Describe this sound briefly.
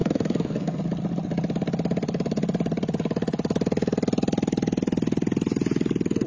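Small motorcycle engine running with a rapid, even putter.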